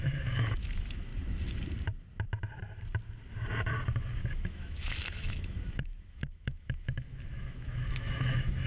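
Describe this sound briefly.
A Robalo motorboat running hard through rough chop.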